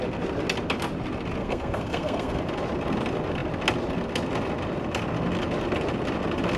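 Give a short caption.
Heavy rain pouring steadily, with scattered sharp taps of drops throughout.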